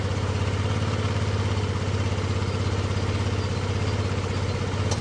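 SYM Jet14 200 scooter's single-cylinder four-stroke engine idling steadily just after starting, on a freshly fitted spark plug; it is switched off about four and a half seconds in.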